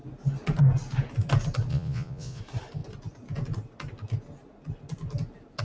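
Typing on a computer keyboard: a quick, irregular run of keystrokes that starts about half a second in.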